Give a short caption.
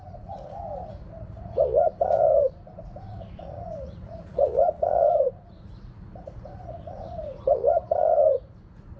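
Spotted dove cooing.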